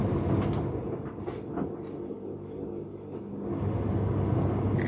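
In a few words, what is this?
crisp packet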